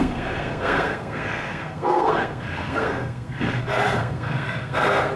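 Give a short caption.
A man breathing hard and gasping, out of breath after intense exercise.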